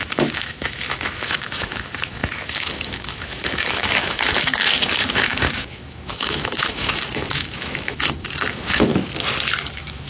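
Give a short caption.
Hands squishing, stretching and kneading glossy slime mixed with sequins and glitter: bursts of crackling with sharp clicks, separated by short pauses.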